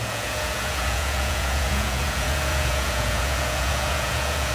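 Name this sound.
hair dryer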